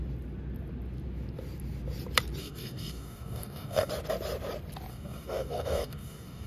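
Large kitchen knife sawing through a raw boneless chicken breast on a wooden cutting board: two short bouts of rasping strokes in the second half. A single sharp click comes about two seconds in.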